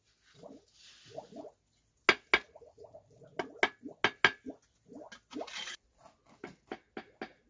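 Steel mason's trowel scraping mortar and tapping bricks into place on a brick wall, with a quick run of sharp clinks and knocks in the middle.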